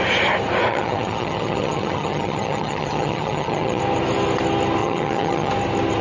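A steady engine rumble, with a few faint steady tones coming in about three and a half seconds in.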